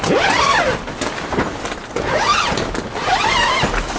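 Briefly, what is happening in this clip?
Zips on nylon awning side-wall panels being pulled, each pull a rasping buzz that rises and falls in pitch with the speed of the hand, amid rustling of the fabric walls.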